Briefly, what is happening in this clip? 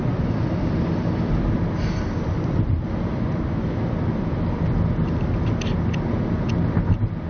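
A car driving: steady low road and engine rumble.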